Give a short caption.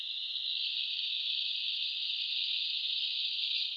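Fish pieces frying in hot oil in a steel pan: a steady sizzling hiss.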